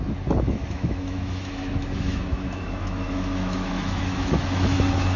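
Heavy diesel freight locomotive passing close by, its engine a steady low drone that grows louder as it draws level, over a run of sharp clicks from the wheels on the rails.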